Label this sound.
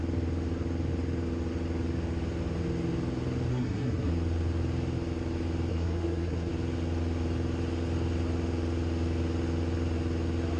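aircraft engine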